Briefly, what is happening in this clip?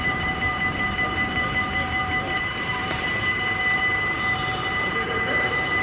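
Level crossing warning bell ringing without a break while the crossing stays closed, over a low murmur of distant voices.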